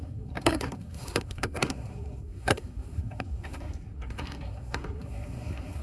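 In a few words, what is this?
gear handling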